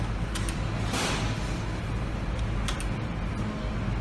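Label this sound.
slot machine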